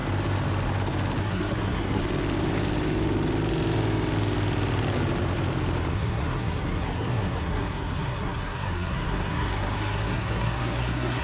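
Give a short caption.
Green Climber LV600 remote-controlled tracked mower running hard, its Kohler engine and forestry mulching head working into brush and a tree stump. The engine note sags and recovers several times as the load comes and goes.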